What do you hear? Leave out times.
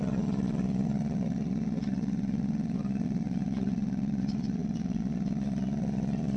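Engine on a fishing boat running steadily with a low, even hum.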